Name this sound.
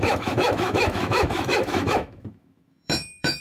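saw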